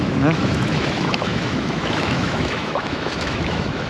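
Steady wind buffeting the microphone over waves washing against the granite jetty rocks.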